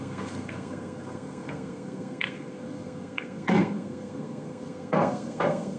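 Pool balls clicking on an English pool table: the cue tip striking the cue ball and balls knocking together, a scatter of sharp clicks with the loudest about three and a half seconds in, over a faint steady hum.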